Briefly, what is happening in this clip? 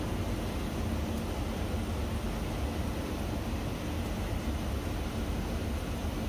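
Steady cockpit noise of a KC-135 Stratotanker in flight: jet engines and rushing air heard from inside the flight deck as an even, deep rumble.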